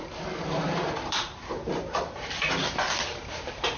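Handling noises as a straight piece of cardboard is positioned against the truck's sheet-metal floor to line up marks: a few short scrapes and sharp taps, clustered in the middle.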